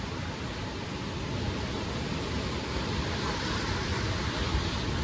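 Steady rush of river rapids and surf, with wind buffeting the microphone in an uneven low rumble.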